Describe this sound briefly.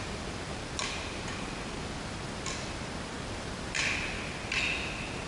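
Badminton rackets striking a shuttlecock during a doubles rally.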